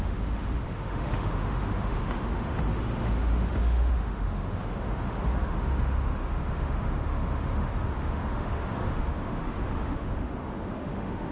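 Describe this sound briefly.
Busy city street traffic: cars and trucks running past in a steady, low rumble of engines and tyres.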